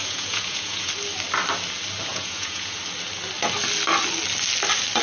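Sliced onions sizzling in hot oil in a pan, being fried to soften. From about three and a half seconds in, a spatula stirs them, scraping and clicking against the pan.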